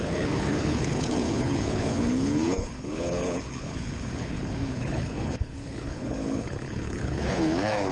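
Enduro dirt bike engine heard up close from the rider's own bike, revving up and down as the throttle is worked over a muddy track. The revs drop briefly about two and a half and five and a half seconds in, then rise and fall quickly several times near the end.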